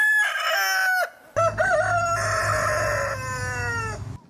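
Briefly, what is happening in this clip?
Roosters of different breeds crowing one after another.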